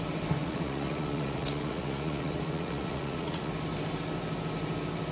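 A steady low hum with a faint fixed whine, with a soft knock under half a second in and a few faint clicks of chopsticks against a ceramic bowl of noodles.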